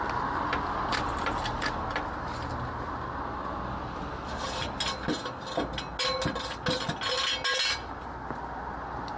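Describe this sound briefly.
Metal tools and parts clinking and clanking in irregular clusters of sharp metallic knocks, over a steady hiss.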